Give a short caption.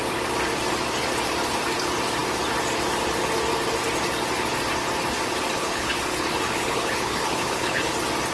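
Steady trickle of water and hum of an aquarium's filter pump running.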